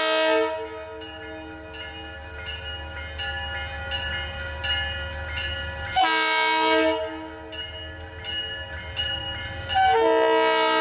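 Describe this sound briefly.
Metro-North diesel push-pull train sounding its horn in the grade-crossing pattern of long, long, short, long as it approaches, over a steady low rumble. Grade-crossing warning bells ring steadily throughout.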